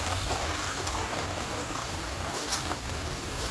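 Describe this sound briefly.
Steady rush of flowing river water.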